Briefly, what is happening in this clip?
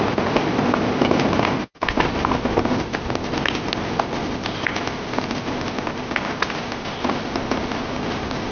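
Cream sauce with mushrooms and chicken simmering in a stainless steel pan: a steady sizzle with scattered bubbles popping and crackling.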